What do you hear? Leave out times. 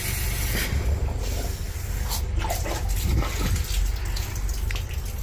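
Water hissing through a braided steel supply hose as a ball valve is opened to feed a gas boiler.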